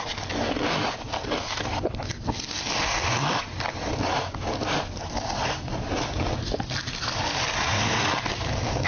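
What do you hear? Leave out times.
Soft flavoured freezer frost crunching and squeaking as it is squeezed in a plastic-gloved hand and bitten off: a dense, continuous run of crisp crackles.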